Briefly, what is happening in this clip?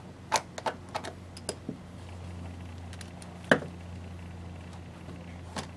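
Scattered small clicks and taps as tinned copper wires are pushed into a plastic screw-down terminal connector and its screws are turned hand-tight with a small screwdriver.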